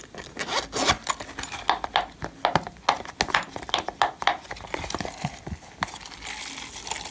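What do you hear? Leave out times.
Sticky slime being pressed and peeled out of a silicone butterfly mould: tearing and crackling.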